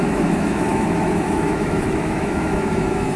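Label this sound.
combine harvester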